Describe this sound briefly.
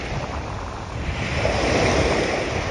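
Waves washing onto a sandy beach.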